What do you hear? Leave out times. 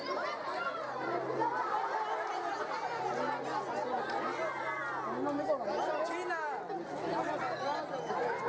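A crowd of teenagers chattering as they walk, many voices talking over one another at once.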